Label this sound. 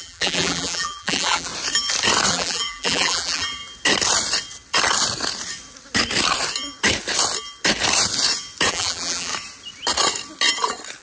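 trowel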